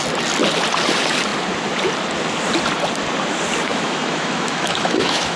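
Steady rush of running water, with a few short splashes as a hooked fish tires while being played in.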